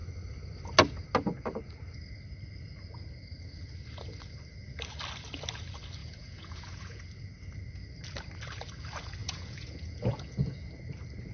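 Water sloshing and trickling as a hand scoop net is swept through the water and lifted to catch fish. There is a sharp knock about a second in, followed by a few smaller knocks.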